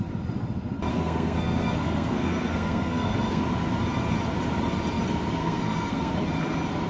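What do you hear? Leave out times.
Cat hydraulic excavator working: its diesel engine and hydraulics running steadily, with a few thin steady tones over the engine noise.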